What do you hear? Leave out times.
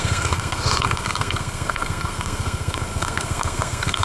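A Honda CB150 Invicta's single-cylinder engine running low and steady under scattered sharp ticks of raindrops striking close to the microphone.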